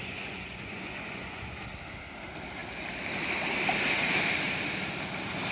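Small waves washing onto a sandy beach, swelling a little about three to five seconds in, with wind buffeting the microphone and a faint steady low hum underneath.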